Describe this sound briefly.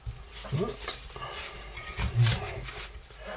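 Small clicks and taps of tiny screws and a precision screwdriver against a plastic model panel, with parts and bags being handled.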